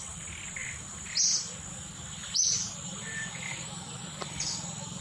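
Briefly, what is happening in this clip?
Forest birds chirping.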